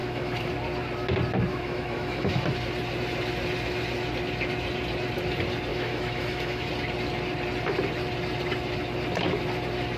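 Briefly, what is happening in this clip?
A washing-machine gear case and its parts being handled by hand: a scattering of short, sharp clicks and knocks of hard plastic and metal.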